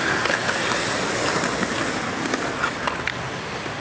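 Skateboard wheels rolling over rough concrete, a steady rumble with a few light clicks.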